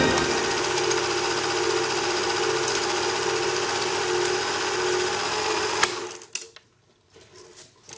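A small machine whirring steadily with a fast mechanical rattle. It stops with a click about five and a half seconds in, followed by a few faint clicks and knocks.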